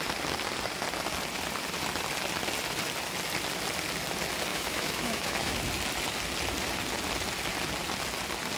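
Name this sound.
rain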